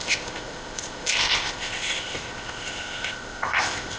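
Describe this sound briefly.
Small metallic clicks and clinks of brass screws and wire being handled at a test fixture as a wire loop is unscrewed and taken off.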